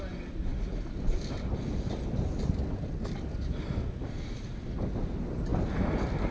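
Wind noise on the camera microphone over the low rumble of a BMX bike rolling on its rear wheel alone in a wheelie across asphalt, with a sharp knock about a second in.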